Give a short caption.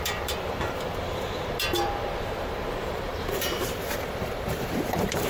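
Wood campfire crackling: a few scattered sharp pops and clicks, one briefly ringing, over a steady low hiss.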